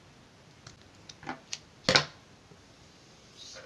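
Scissors snipping the edges of a small folded paper booklet: a few light clicks, then one louder snip about halfway through, and a short brushing noise near the end.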